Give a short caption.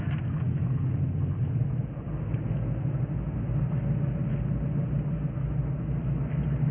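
Car engine and tyre noise heard from inside the cabin while driving, a loud, steady low rumble with a few faint clicks.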